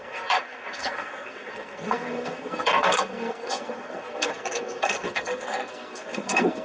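Sharp clinks of a metal paint can being handled, with a louder clatter about two and a half seconds in as it is set down on a wooden table. Then light, repeated tapping of a metal stirring stick in a plastic cup, mixing sanding sealer with lacquer thinner.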